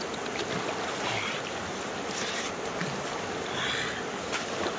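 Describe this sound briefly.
Steady rush of a small waterfall and stream.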